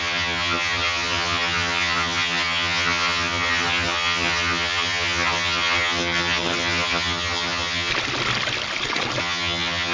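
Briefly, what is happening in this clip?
A steady stream of water pouring from a metal spout into a stone trough, splashing into the water pooled in it.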